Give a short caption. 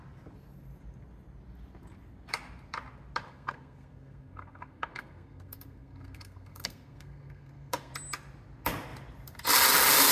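Cordless ratchet backing out radiator-support bracket bolts, in short runs.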